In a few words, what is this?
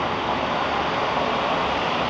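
car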